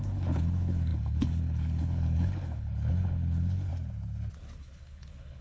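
A 4x4's engine labouring up a rocky track, its pitch stepping up and down a few times under throttle. It falls away about three-quarters of the way through, leaving a fainter rumble with scattered clicks of stones.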